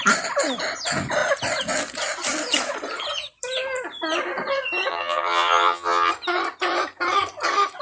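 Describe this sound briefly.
Chickens clucking steadily in quick, overlapping calls while they feed.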